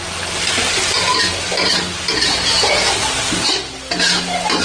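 Blended spice paste sizzling in hot oil in a stainless steel wok, stirred with a metal spatula that scrapes and knocks against the pan every so often.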